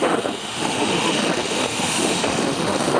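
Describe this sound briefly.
Engine of an RC pylon racer plane flying past overhead, a thin high whine that wavers in pitch, over a loud rushing noise.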